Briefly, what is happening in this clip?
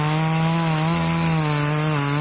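Holzfforma G660 chainsaw, a Chinese clone of the Stihl 066, running new out of the box on its factory carburettor settings. It cuts through a log at full throttle, its engine pitch dipping under load and recovering again and again.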